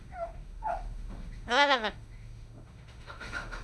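Amazon parrot with a plucked chest giving one drawn-out, cry-like call that rises and falls in pitch about two seconds in, after a few faint short calls.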